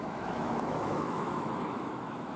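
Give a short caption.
Turbofan engines of airliners on final approach: an Airbus A320-200 growing louder to a peak as it passes close.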